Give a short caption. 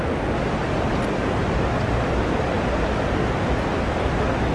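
Steady city ambience by a river: a constant, even rush of passing traffic and flowing river water, with no single sound standing out.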